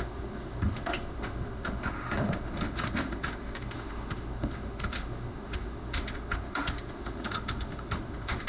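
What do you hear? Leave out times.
Irregular clicks and knocks of plastic sink drain fittings being handled and unscrewed while the drain tailpiece is taken out.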